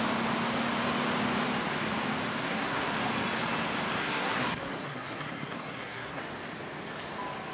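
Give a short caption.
Steady outdoor traffic noise, a continuous hiss of passing vehicles.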